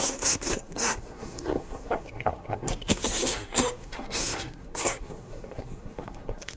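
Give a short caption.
Close-miked eating of braised trotters: wet chewing, lip-smacking and sucking in irregular quick bursts as soft skin and meat are bitten and pulled from the bone.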